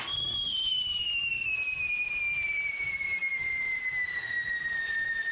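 Whistling firework on a burning castillo fireworks tower: one long whistle that slides steadily down in pitch for about five seconds, after a brief burst of crackle near the start.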